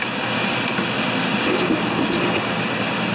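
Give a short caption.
Light clicks and taps of a hand tool working on a plastic mower part on a workbench.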